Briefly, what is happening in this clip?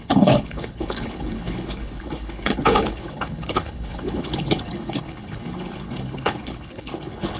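Water running from a tap onto dishes being washed by hand, with scattered clinks and knocks of plates and pots against each other.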